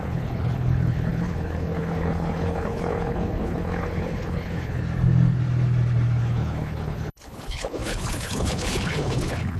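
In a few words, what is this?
motorcycle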